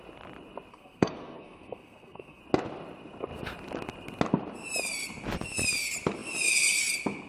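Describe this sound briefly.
Fireworks going off.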